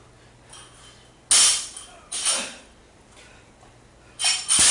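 Loaded barbell with bumper plates banging on a rubber lifting platform during snatches: a loud bang about one and a half seconds in, a weaker one about a second later, and a longer loud clatter near the end as the bar is dropped.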